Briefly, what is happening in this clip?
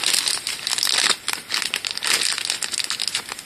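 A thin pink plastic blind bag being handled, crinkling and rustling. Scissors cut into it.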